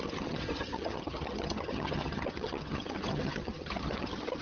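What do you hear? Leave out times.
Bicycle clattering and clicking as it is moved over rough forest ground, with many small irregular knocks and ticks.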